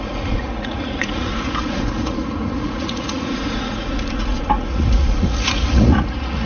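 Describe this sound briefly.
Scattered sharp clicks and knocks with scraping, from a fishing magnet, its rope and pulled-out scrap metal being handled.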